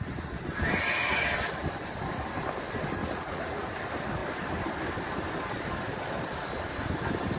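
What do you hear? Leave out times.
Molli narrow-gauge steam train running past: a steady rumble from the locomotive and carriages.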